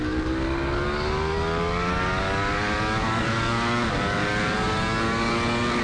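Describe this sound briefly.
2021 Ducati Panigale V4 SP's V4 engine on stock factory tuning, heard from the rider's seat under hard riding.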